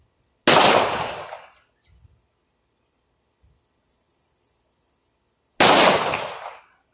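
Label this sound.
gunshot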